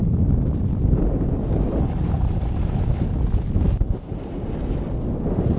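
Wind buffeting a GoPro microphone as a snowboarder rides fast downhill, with the board scraping over packed snow. The rush eases briefly about four seconds in.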